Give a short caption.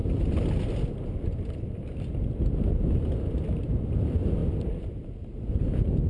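Wind buffeting a helmet-mounted camera's microphone as a mountain bike is ridden fast down a dirt trail.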